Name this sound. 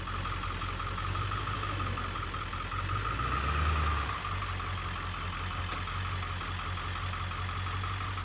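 truck engine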